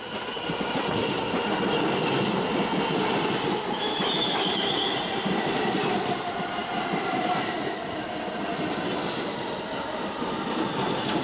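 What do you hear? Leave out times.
A New York City Subway Q train of R160 cars pulls into the station and brakes to a stop. Its wheels clatter along the rails and the traction motors whine, falling in pitch as it slows.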